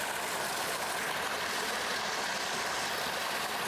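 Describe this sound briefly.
Water from two spouts pouring into a bathing pool: a loud, steady rush and splash of falling water.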